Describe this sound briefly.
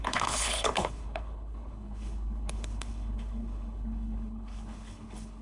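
Water pouring and splashing in about five bursts.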